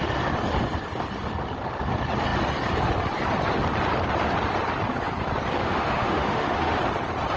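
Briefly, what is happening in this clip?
Motorcycle riding noise heard from the rider's seat.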